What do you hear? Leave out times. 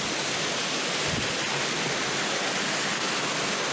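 Rushing water of a small forest waterfall, a steady hiss that grows gradually louder as it is approached, with a few faint thuds from footsteps.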